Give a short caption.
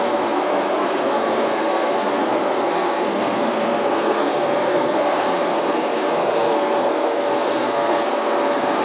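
Film projector running.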